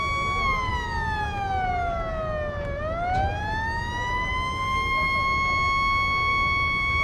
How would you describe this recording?
Sadarghat launch terminal is a very busy port. You get launches to go to many directions from Dhaka from this port. It is always busy, always full of people and always full of boats and vessels.